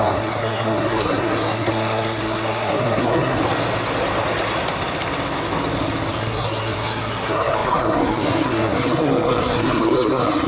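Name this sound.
airplane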